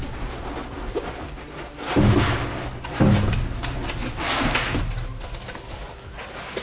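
Dense packing foam and a cardboard box rubbing and scraping as a foam-packed 3D printer is pulled up out of the box, with two dull thumps about one and a half and two and a half seconds in.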